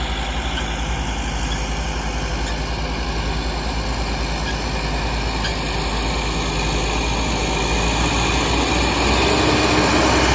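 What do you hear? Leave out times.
Caterpillar 434E backhoe loader's diesel engine running steadily as the machine drives with a loaded front bucket of soil.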